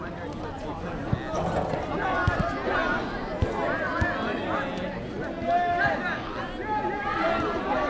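People talking, with voices sometimes overlapping; the words are indistinct.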